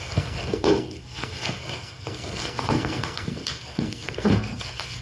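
A padded paper mailer envelope being handled and opened, giving scattered rustles and crinkles with a sharper crackle about half a second in.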